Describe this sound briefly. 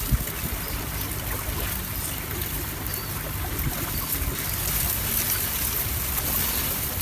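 Steady outdoor ambience of wind rumbling on the microphone over gently flowing river water.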